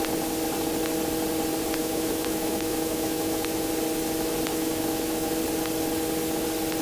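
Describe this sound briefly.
Cockpit noise of a Robinson helicopter in steady flight: an even drone of several steady tones from the engine and rotor over a constant rushing hiss.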